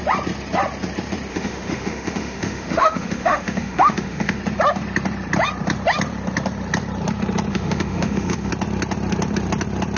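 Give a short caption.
Jawa 350 TS (type 638) two-stroke twin-cylinder engine idling steadily through its twin silencers. A dog barks repeatedly over it in runs of short barks.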